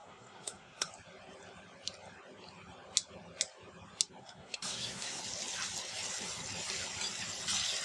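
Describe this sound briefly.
Sliced onions sautéing in hot oil in a frying pan. A few sharp crackles come first.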